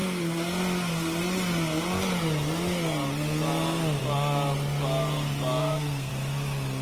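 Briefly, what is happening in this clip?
Engine of a lifted 4x4 pickup revving under load as it climbs a steep mud trail.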